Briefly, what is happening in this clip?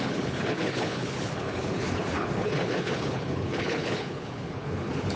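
Freight train of autorack cars rolling past close by.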